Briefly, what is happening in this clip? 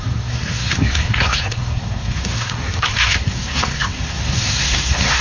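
Hands digging into a waterlogged crab hole in rice-field mud: irregular wet squelches, drips and small splashes of muddy water.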